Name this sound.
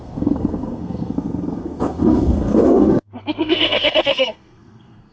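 tiger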